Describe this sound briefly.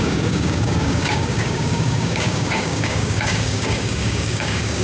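Chopped onion and tomato sizzling on a flat iron griddle as they are stirred.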